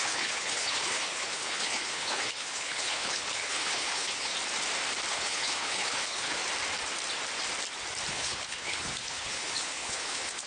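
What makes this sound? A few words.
rain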